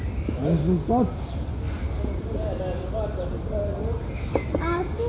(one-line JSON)
{"title": "petanque ground at the city stadium, Maribor, Slovenia - preparing the grounds", "date": "2012-06-14 16:11:00", "description": "old men with rakes prepare the gravel surface of the petanque grounds, tennis is player out of view just over the fence, and a small child converses with his parents.", "latitude": "46.56", "longitude": "15.64", "altitude": "278", "timezone": "Europe/Ljubljana"}